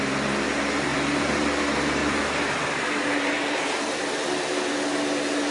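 Electric pedestal floor fan running steadily: a whoosh of air from the blades over a humming motor. It is plugged into a newly wired outlet as a test, so its running shows the outlet has power.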